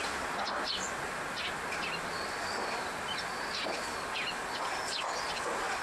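Eurasian tree sparrows chirping: scattered short, high chirps, the loudest about half a second in, over a faint steady background hiss.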